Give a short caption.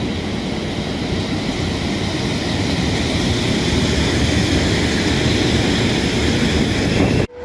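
EP07 electric locomotive approaching along the station track, its running rumble growing louder.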